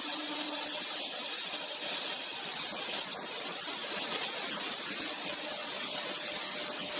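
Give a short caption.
AccTek AKM1325-2 double-head CNC router, both spindles routing panel patterns into a wooden board: a steady high-pitched cutting hiss with a faint hum beneath.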